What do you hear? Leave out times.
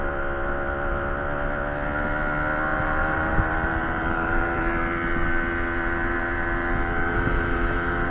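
Small two-stroke engine of a 1992 Aprilia Classic 50 moped running under way, its note rising slightly as it picks up speed.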